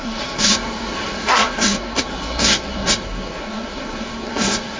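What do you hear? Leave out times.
Arc welding tack welds on a steel profile-pipe gate frame: about ten short crackling bursts.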